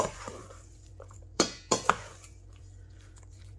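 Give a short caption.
A spoon clinking and knocking against a mixing bowl while stirring diced chicken in its spice mix.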